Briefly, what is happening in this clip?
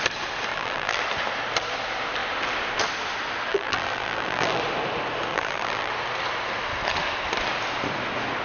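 Hockey pucks and sticks knocking and thudding against the boards at irregular intervals, with an occasional sharp ping, over the steady din of an ice rink.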